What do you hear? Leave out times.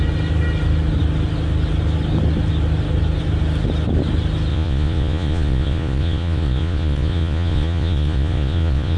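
A moored fast passenger ferry's engines idling: a steady low hum made of several even tones.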